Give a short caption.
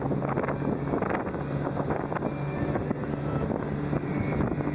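North River motorboat under way at cruising speed: its engine drones steadily under the rush of water along the hull, with wind buffeting the microphone.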